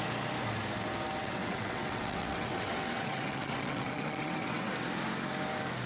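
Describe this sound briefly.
Road traffic noise: a steady wash of passing vehicles.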